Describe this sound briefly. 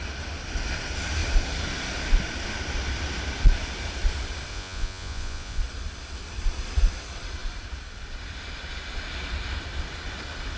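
Wind buffeting the microphone in gusty thumps over the hiss of surf washing up the beach. A high steady whine in several pitches fades in and out a few times.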